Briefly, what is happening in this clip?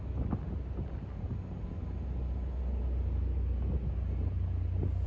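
Low rumble of a Caltrain diesel commuter train rolling slowly into the station, mixed with wind buffeting the microphone.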